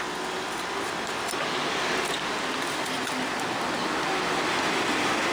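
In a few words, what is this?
traffic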